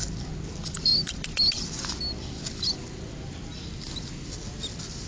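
A rat squeaking in short, high chirps while a dog noses at it, with four loud, sharp clicks in quick succession about a second in.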